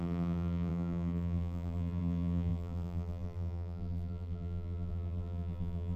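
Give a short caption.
MAN NG313 articulated city bus heard from inside the passenger cabin: its MAN D2866 diesel straight-six and ZF 5HP-592 five-speed automatic gearbox running under way, with a steady rumble of engine and road noise. The engine pitch rises and falls several times as the bus speeds up and eases off through gear changes.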